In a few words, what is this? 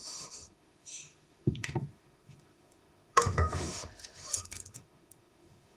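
spoon in pot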